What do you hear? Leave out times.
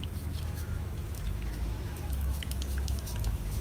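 A cat licking Ciao Churu purée from a squeezed tube: a fast run of small wet licking and smacking clicks, over a low steady hum.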